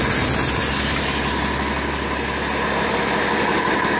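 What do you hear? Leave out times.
2020 Cummins L9 inline-six diesel running steadily on an engine test stand during a test run.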